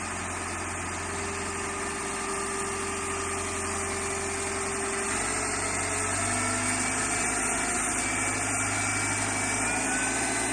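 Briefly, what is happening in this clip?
Tennant 830-II street sweeper running as it drives, a steady engine note with faint shifting tones.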